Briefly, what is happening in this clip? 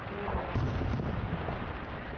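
Aerial fireworks shells of a salute bursting one after another: about a dozen sharp bangs, with a continuous rumble and echo between them.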